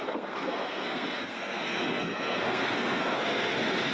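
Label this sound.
aircraft engine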